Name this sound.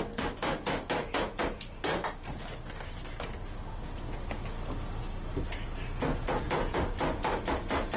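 cleaver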